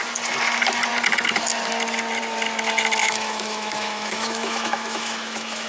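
Irregular small clicks and crackles of gloved hands handling a thick power cable and plastic parts around a truck's fuse box, over a faint steady hum.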